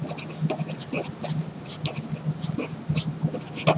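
Pen writing on a sheet of paper: faint, quick scratchy strokes in an uneven rhythm as a word is written out.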